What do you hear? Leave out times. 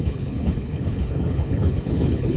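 Taiwan Railway Chu-Kuang express passenger coaches rolling past a station platform as the train pulls out: a steady low rumble of wheels on rail that grows a little louder.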